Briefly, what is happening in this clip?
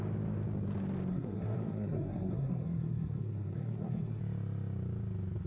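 Sport motorcycle engine heard from the rider's seat, running steadily at road speed.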